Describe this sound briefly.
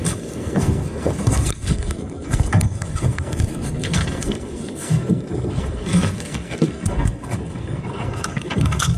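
Low, uneven rumbling noise on a small fishing boat at sea, with scattered light clicks and knocks as a spinning rod and reel are handled and cranked.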